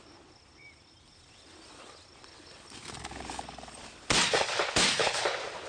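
Two shotgun shots about 0.7 seconds apart, fired at a flushed quail, each trailing off briefly.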